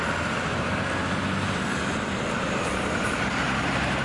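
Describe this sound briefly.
Jet engines of a Boeing 737-800 on final approach, a distant steady rumble that slowly grows louder, with wind blowing on the microphone.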